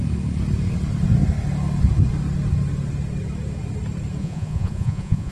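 Steady low hum of a running engine, with two brief dull thumps about one and a half and two seconds in.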